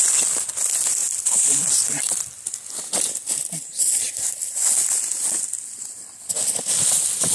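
Irregular rustling and crunching as a wheelbarrow is pushed and stepped over dry straw mulch, ending with a gloved hand digging into a load of wood-chip compost.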